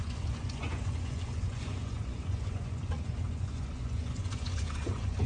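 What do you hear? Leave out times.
Vegetable stock being poured from a stainless saucepan through a chinois strainer, liquid splashing and trickling steadily.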